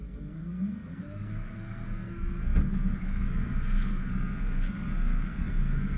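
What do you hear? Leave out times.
Ford F-550 plow truck's engine running.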